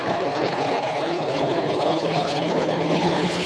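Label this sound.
motorcycle engine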